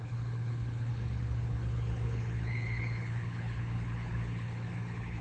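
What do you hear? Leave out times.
Shin-Keisei 80000 series electric train standing at the platform with a steady low hum.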